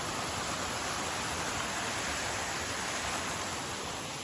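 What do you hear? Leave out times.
Water rushing over a rocky cascade.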